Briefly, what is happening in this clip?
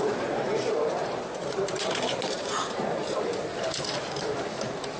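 Marbles rolling through a GraviTrax marble run, giving scattered sharp clicks as they strike the plastic track pieces and metal rails. A steady murmur of crowd chatter sits beneath.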